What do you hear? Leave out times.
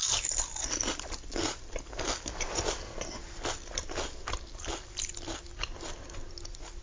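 Close-miked chewing of crunchy Lay's salt and vinegar potato chips.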